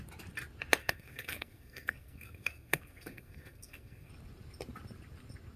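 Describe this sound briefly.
Cats chewing dry kibble from a bowl: faint, irregular crunches and clicks, with a few louder crunches scattered through.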